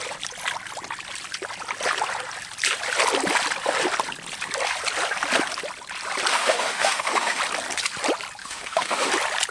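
Hands sloshing and squelching through thin, watery mud, an irregular run of wet splashes and drips as they grope for catfish.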